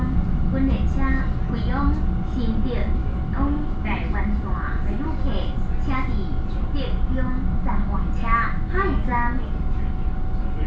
Zhudong Township, Hsinchu County - Regional rail
from Liujia Station to Zhuzhong Station, Train message broadcast